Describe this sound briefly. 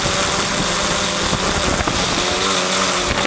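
Electric motors and propellers of a student-built quadcopter whirring steadily, heard from a camera mounted on its frame.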